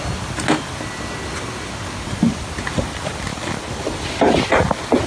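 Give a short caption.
A black kitten playing, heard as scattered light taps, clicks and scuffles of its paws and claws on a shaggy bath mat and wooden floor.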